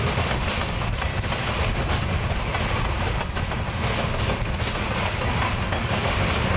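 Freight train rolling steadily over the rails, with a low rumble and a quick run of wheel clicks on the rail joints.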